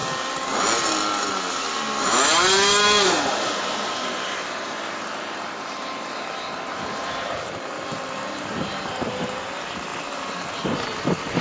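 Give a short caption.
Electric motor and propeller of a 59-inch Samson II model biplane whining.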